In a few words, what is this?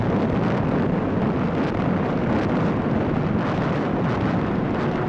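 anti-aircraft gunfire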